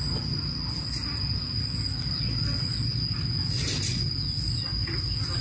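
An insect's steady, high-pitched trill runs on without a break over a low outdoor background rumble. A brief sharp click comes about three and a half seconds in.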